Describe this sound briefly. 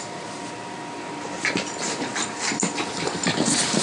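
Pembroke Welsh Corgi puppy at play: scattered scuffles and short, sharp sounds as she scrambles about.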